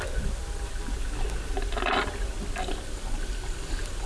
wilwerwiltz, meadow, cows
Cows on an open meadow, drinking from a mobile water supply waggon and walking on muddy ground. In the distant from the nearby street some cars passing by.
Wilwerwiltz, Weide, Kühe
Kühe auf einer offenen Weide, von einem mobilen Wasserspender trinkend und auf matschigem Grund laufend. In der Ferne von der nahen Straße die Geräusche einiger vorbeifahrender Autos.
Wilwerwiltz, prairie, vaches
Des vaches sur une prairie ouverte, buvant d’un réservoir d’eau mobile et bruits de pas sur un sol boueux. Dans le fond, on entend des voitures roulant sur la route proche.
Project - Klangraum Our - topographic field recordings, sound objects and social ambiences